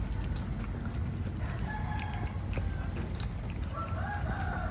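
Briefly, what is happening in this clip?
Cats feeding on raw meat.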